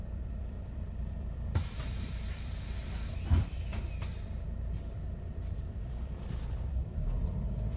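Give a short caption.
MAN Lion's City city bus heard from inside while driving.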